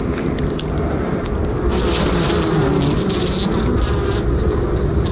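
Honey bees buzzing steadily on a frame of comb lifted from an open hive. The buzz grows louder and wavers around the middle as bees fly close.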